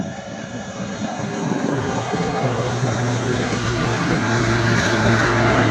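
A small engine running steadily, growing louder over the first few seconds as it comes closer.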